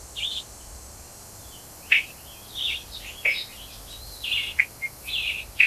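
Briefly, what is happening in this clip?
Birds chirping.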